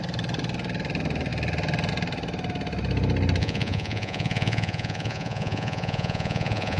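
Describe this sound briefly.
Small fishing boat's engine running steadily under way.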